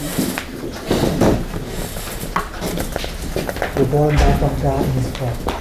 cologne, bayardsgasse 5, indo german consultancy services
inside the indo german consultancy services. small office where people apply for visa to travel to asian countries.
soundmap d - social ambiences and topographic field recordings
Cologne, Germany